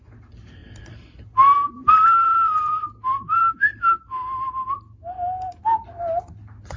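A person whistling a short tune of about ten notes that step up and down, starting about a second in and ending about a second before the end.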